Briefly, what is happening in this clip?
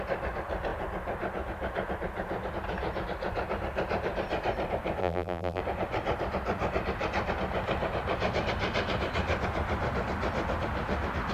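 Steam locomotive hauling a train, its exhaust chuffing in a quick, steady rhythm that grows louder as it approaches.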